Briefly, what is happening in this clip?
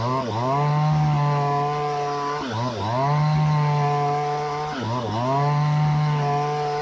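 Falcon Evo5800 two-stroke chainsaw running at full throttle while ripping lengthwise through a log.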